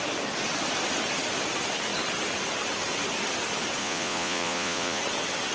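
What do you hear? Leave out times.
Fast-flowing floodwater rushing across a road: a steady, loud rush of water.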